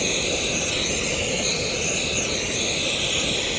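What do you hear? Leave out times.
Steady hiss of the flame melting scrap copper in a melt dish, even and unbroken throughout.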